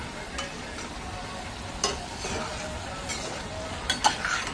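Karanji sizzling steadily in ghee over a low flame in a steel kadhai, with a slotted steel spoon clinking against the pan several times, most sharply about one and a half seconds in and near the end.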